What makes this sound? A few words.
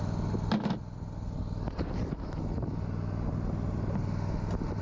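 hammer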